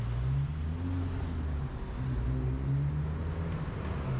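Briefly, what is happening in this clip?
City street traffic: a motor vehicle engine running close by, a steady low hum whose pitch drifts slightly, over the general road noise.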